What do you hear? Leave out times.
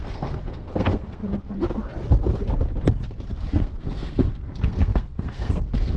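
Cardboard boxes and plastic bags being pulled about and rummaged through by hand inside a metal dumpster: steady crinkling and rustling broken by frequent knocks and thuds.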